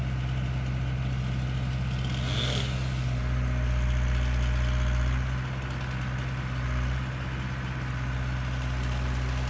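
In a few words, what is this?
grapple saw crane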